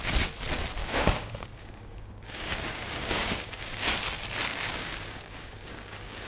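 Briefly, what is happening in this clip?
Clear plastic bags rustling and crinkling as shoes are handled in and out of them.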